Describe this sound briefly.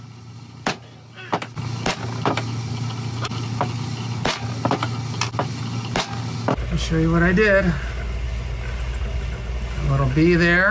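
A hammer striking hand-held steel letter and number punches, stamping characters into a cast fine-silver bar.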